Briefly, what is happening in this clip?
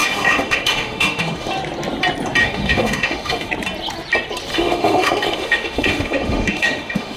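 Dogs eating from stainless steel bowls: the bowls clink and scrape against the tiled floor, with many short sharp clicks and a brief metallic ringing.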